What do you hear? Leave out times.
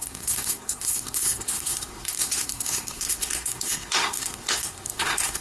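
Mini neodymium magnet balls clicking and snapping against each other as a cluster is pulled apart by hand and laid out as a chain.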